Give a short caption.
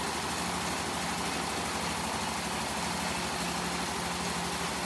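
Small engine-driven rice mill running steadily and loudly.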